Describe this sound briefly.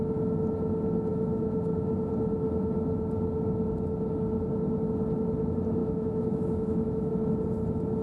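Inside the cabin of an Airbus A321-212, the engines (CFM56 turbofans) running at low power while taxiing.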